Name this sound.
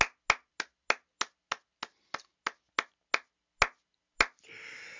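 hand clapping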